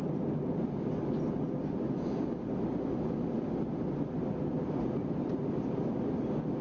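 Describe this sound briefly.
Steady cabin roar of an Airbus A320-214 in flight, heard from a window seat over the wing: the CFM56 engines and the airflow over the fuselage, with a faint steady hum in it.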